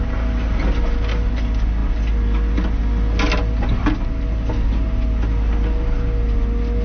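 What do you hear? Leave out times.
Liebherr 914 Compact wheeled excavator heard from inside the cab: the engine runs steadily under a hydraulic whine that wavers in pitch as the boom and tiltrotator bucket move.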